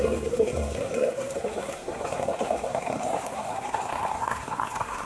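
Hot water poured from a metal kettle into a red plastic flask, its tone rising steadily in pitch as the flask fills.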